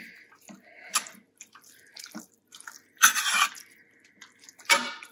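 A metal spoon stirring thick chickpea curry in a stainless steel saucepan: wet squelching and scraping strokes at an uneven pace, the loudest about three seconds in.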